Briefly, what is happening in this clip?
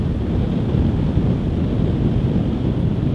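Steady low rushing noise like wind, with no distinct events.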